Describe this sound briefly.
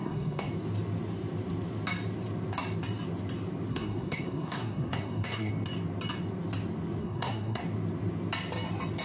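Shrimp frying in a stainless steel pan while a spatula stirs them, scraping and clicking irregularly against the pan, over a steady low hum.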